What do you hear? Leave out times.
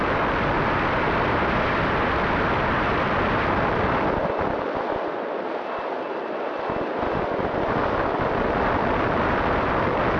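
Wind buffeting the onboard camera's microphone on an AR900 RC plane in flight, with the electric motor and propeller running at half throttle beneath it as a faint steady tone.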